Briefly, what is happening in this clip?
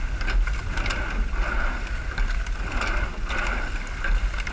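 Racing eight-oared rowing shell under way: water rushing along the hull, with irregular knocks of oars turning in their oarlocks and seats rolling on their slides, over a heavy rumble of wind on the microphone.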